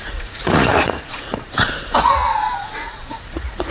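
A sledgehammer strikes a cinder-block wall with a sharp crack and a faint metallic ring about a second in, followed by a smaller knock. After that comes a short, wavering vocal sound, like a grunt or cough.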